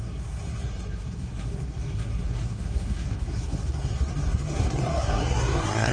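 Lifted pickup truck's engine and exhaust rumbling low as the truck rolls slowly past, growing louder. Near the end a pitched note glides up and down over the rumble.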